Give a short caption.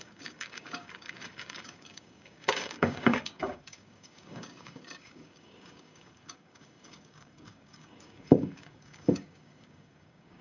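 Raw shredded cabbage and carrot mixed with dry rice tipped from a plastic bowl into a glass baking dish: scattered clinks and knocks on the glass, with the dry rice grains rattling. Several louder knocks come in clusters.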